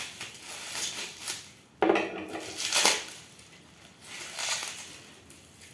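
A knife scraping and slicing through the plastic shrink-wrap on a metal aerosol can, with sharp clattering knocks about two and three seconds in. The loosened film then crinkles as it is peeled off by hand.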